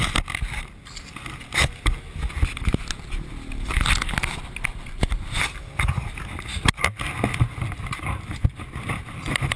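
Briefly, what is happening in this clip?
Muffled motorcycle engine noise and wind rumble picked up by a chest-mounted action camera inside its housing, with scattered knocks and rattles.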